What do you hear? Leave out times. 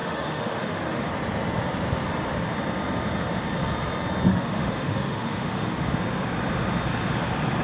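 Steady distant rumble of an Airbus A340-300's four CFM56 jet engines as the airliner rolls slowly down the runway after a rejected takeoff.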